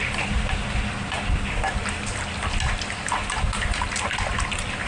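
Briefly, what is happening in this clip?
Metal spoon stirring a liquid fish-sauce dip in a wooden mortar, clinking against the bowl with sloshing liquid.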